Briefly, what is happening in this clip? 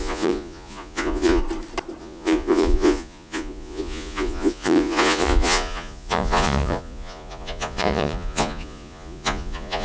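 A VCR being handled and set up: a run of knocks, thunks and scrapes as the deck is put down and moved into place, with clicks and rattles of RCA cables being pushed into their jacks.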